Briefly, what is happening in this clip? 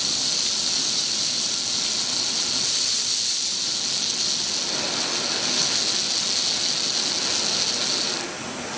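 Loud, steady wind rush over a helmet-mounted action camera on a moving motorcycle, with the motorcycle's engine running faintly underneath.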